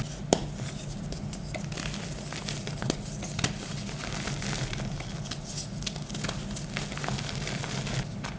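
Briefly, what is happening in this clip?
Hands squeezing and crumbling blocks of dyed gym chalk into powder: a dry crunching and crackling with scattered sharp snaps.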